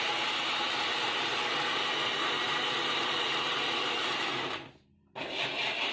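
Baltra electric mixer grinder running with a small jar, blending boiled carrot and water into a puree. The motor stops for about half a second about four and a half seconds in, then starts up again.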